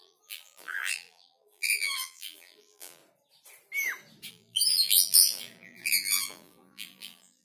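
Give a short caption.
Oriental magpie-robin singing.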